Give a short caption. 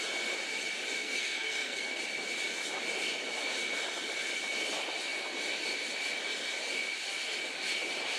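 Lockheed U-2's F118 turbofan jet engine running at idle with a steady high whine and rushing noise.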